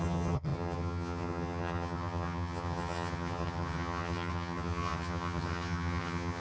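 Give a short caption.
Motorcycle engine running under way on a dirt track.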